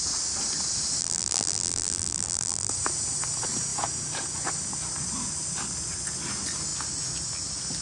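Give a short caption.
Steady, high-pitched chorus of insects droning in the forest, with scattered faint clicks and rustles.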